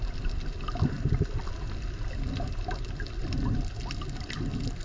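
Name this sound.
water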